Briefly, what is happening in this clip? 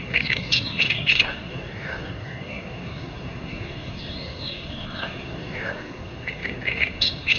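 Wild birds calling and chirping.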